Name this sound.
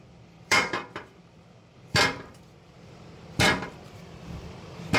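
knock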